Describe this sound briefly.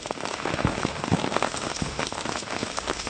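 Steady rain falling on the garden's leaves and wet ground, an even hiss dotted with many small ticks of individual drops.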